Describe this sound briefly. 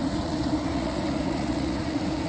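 Claas Lexion 550 combine harvester working wheat under steady load, its engine and threshing machinery running with a constant hum and a faint high whine.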